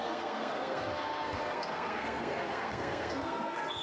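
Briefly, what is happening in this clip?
Volleyball match in a large echoing sports hall: players and spectators talking and calling out, with the thuds of the ball being hit and bouncing.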